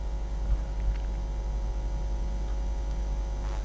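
Steady low electrical mains hum on the recording, with a couple of faint clicks about a second in.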